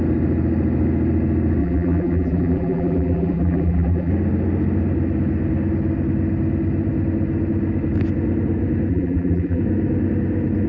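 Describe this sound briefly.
Inside a Mercedes-Benz Citaro city bus on the move.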